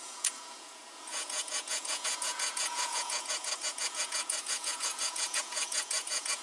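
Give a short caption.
Hand file being stroked quickly and evenly across the edge of a clamped metal workpiece to finish the filed surface.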